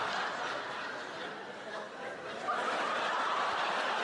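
Audience laughing, easing off and then swelling up again sharply about three seconds in.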